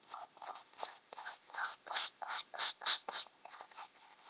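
A small stiff brush scrubbing gelato paint through a stencil onto paper: short scratchy strokes, about three a second, loudest in the middle.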